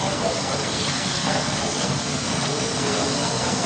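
Steady hiss of steam from an old riveted steam boiler, with voices talking faintly underneath.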